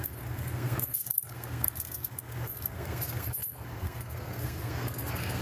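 Metal chain leash and its clasp jingling and clicking as hands work the clip, over a steady low rumble.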